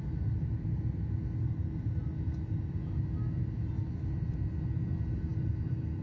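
Jet airliner's turbofan engine and airflow heard from inside the cabin beside the wing during climb-out after takeoff: a loud, steady low rumble with a steady hum running through it.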